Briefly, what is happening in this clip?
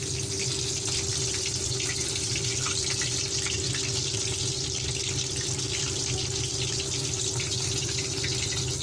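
Chicken pakoras deep-frying in hot oil in a wok: a steady sizzle of bubbling oil as the pieces brown in the last stage of frying, nearly done.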